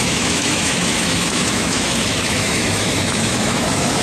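Steady rain falling on wet paving and road, an even hiss with a few faint drop ticks.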